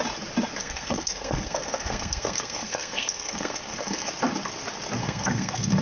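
Light rain pattering, with scattered drips and ticks over a faint hiss. A low rumble builds near the end.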